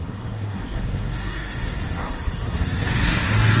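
Motorcycle engine running as it draws close and passes, growing louder in the last second, over a low traffic rumble.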